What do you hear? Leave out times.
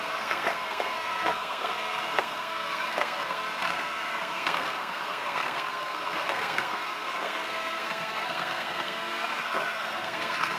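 Electric hand mixer beating eggs and sugar in a bowl.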